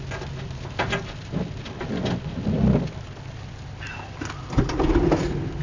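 Thunderstorm rain spattering on a vehicle as the wind picks up, with heavier low rumbling gusts about two and a half and four and a half seconds in.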